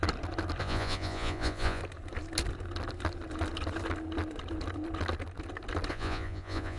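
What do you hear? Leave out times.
Mountain bike riding down a rough dirt singletrack: constant rattling and clatter of the bike over the trail, with low wind rumble on the microphone.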